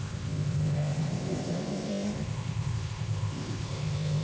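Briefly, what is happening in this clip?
A 2008 BMW M3's V8 engine through an Akrapovic titanium exhaust, revved up and down over and over.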